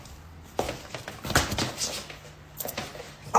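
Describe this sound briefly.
French bulldog puppy scrambling off across a wooden floor amid a few sharp thumps from a person hopping toward it.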